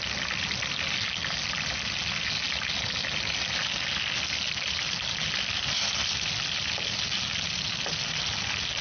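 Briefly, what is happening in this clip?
Meat-wrapped vegetable rolls frying in hot oil in a nonstick pan: a steady sizzle and crackle with a few sharper pops and clicks.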